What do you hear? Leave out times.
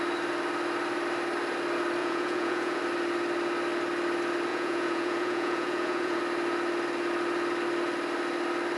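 Knee milling machine running steadily with an end mill cutting into a metal block: a constant machine hum with a strong even tone.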